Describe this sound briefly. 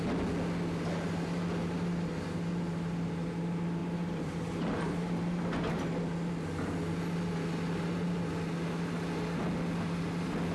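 Diesel engine of a Komatsu PC450 long-reach demolition excavator running steadily under load, with a handful of sharp metallic clanks and crunches as its demolition attachment tears at the steel roof structure.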